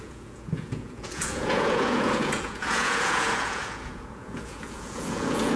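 A sliding glass patio door rolling open on its track, heard as swells of scraping noise, with a sharp click about a second in.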